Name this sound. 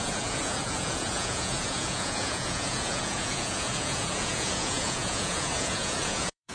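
storm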